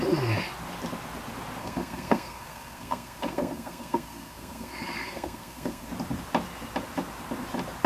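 Scattered light clicks and knocks from hands working screws into a plastic kayak hull, with no steady motor sound.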